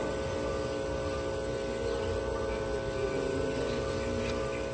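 Steady electrical hum with many overtones, unchanging throughout.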